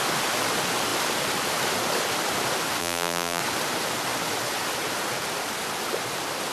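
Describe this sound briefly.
Rushing water of a mountain waterfall.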